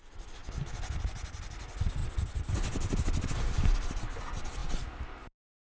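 A loud, rough scraping, rasping noise with fine rapid crackle and low thumps, lasting about five seconds and cutting off suddenly. After a brief silence, wind noise on the microphone starts near the end.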